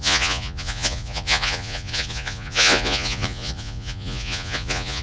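Foil wrapper of a Panini Mosaic trading-card pack crinkling in the fingers as it is torn open. It makes an irregular run of crackles, with the loudest rip about two and a half seconds in.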